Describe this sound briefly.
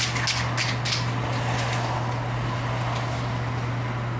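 Aerosol spray can hissing as it coats a plastic headlight lens.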